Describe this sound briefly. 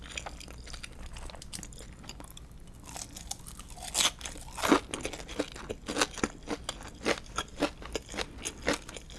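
Chewing of a deep-fried breaded cutlet.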